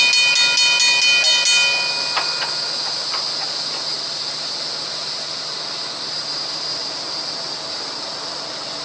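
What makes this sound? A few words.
train horn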